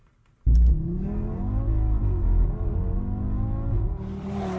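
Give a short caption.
Car engine accelerating hard through several gears.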